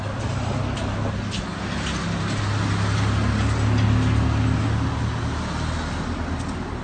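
Street traffic: a low motor-vehicle engine hum that swells louder toward the middle and then eases off, over a general city-street background.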